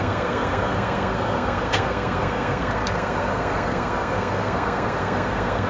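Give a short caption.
Steady fan-type hum and hiss, with three faint ticks spread through it.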